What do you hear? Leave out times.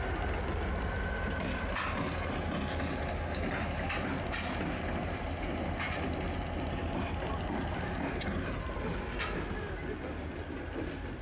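Wheeling & Lake Erie diesel locomotives rolling slowly past, engines rumbling, with sharp clicks and knocks from the wheels on the rails and a thin squealing tone on and off.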